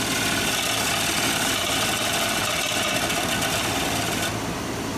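Bowl gouge making a light finishing cut on a spinning pear-wood bowl on a wood lathe: a soft hiss of fine shavings over the lathe's steady hum. The cut stops suddenly about four seconds in, leaving the lathe running.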